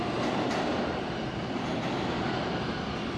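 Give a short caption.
R142A New York City Subway train pulling out of a station.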